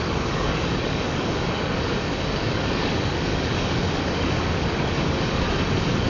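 Steady rumbling noise of a passing train.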